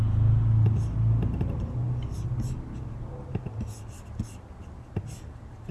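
Sparse, faint computer mouse clicks, with a low hum that fades out about one and a half seconds in.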